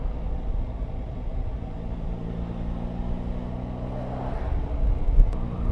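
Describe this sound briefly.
Yamaha Tracer 9 GT's 890 cc inline-three engine running steadily while riding, with a low wind rumble on the microphone.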